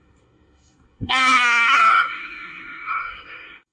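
A person's long wailing cry, starting suddenly about a second in, loud at first, then fading and sinking slightly in pitch over about two and a half seconds.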